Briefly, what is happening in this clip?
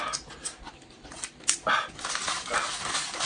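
Close-miked eating sounds.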